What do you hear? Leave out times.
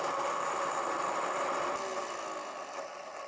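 Large countertop blender running at full speed, pureeing a thick mix of chickpeas, cannellini beans and liquid into hummus.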